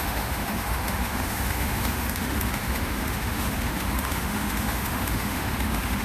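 Light spring rain falling steadily, with scattered sharp drop ticks, over a steady low rumble.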